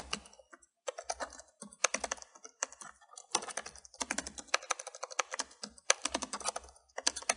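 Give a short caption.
Typing on a keyboard.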